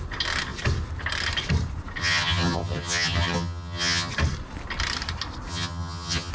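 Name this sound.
ratchet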